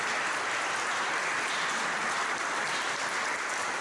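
Audience applauding: a steady round of clapping that holds at one level throughout.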